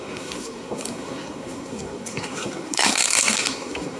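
A bite into a crispy hard-shell taco: a short burst of loud crunching about three seconds in, followed by a few smaller crunches of chewing.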